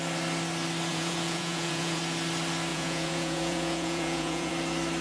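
Daewoo DHC400 horizontal machining center running: a steady hum of several held pitches under an even hiss.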